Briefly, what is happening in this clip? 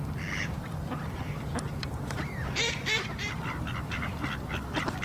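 A flock of mallard ducks calling.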